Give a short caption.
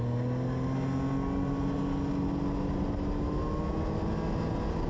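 Yamaha Viper snowmobile's three-cylinder four-stroke engine running under the rider.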